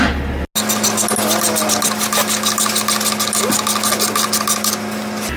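Hard plastic rubbing, scraping and clicking as the manifold tuning valve is pushed and twisted back into its housing on a Dodge Journey's intake manifold. A couple of sharp clicks come about a second in.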